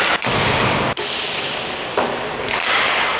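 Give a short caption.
Hockey pucks being shot and cracking off sticks.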